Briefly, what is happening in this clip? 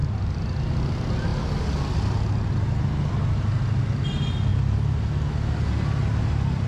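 Street traffic: car and motorcycle engines running close by, a steady low rumble that swells and shifts as vehicles pass.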